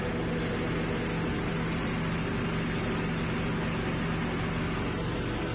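6.5 hp petrol engine running steadily, belt-driving a rice-husk grinder: a loud, even engine drone over a continuous rushing noise from the mill as it grinds husks into bran.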